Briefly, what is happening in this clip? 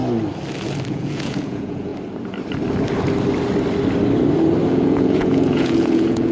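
Yamaha jet ski engine running under way.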